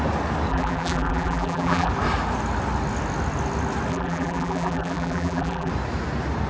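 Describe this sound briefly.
City street traffic ambience: a steady wash of passing vehicles with a low engine rumble underneath.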